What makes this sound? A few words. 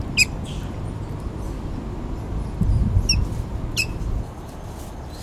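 animal squeak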